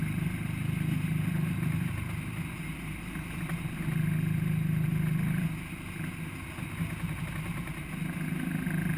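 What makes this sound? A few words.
boat engine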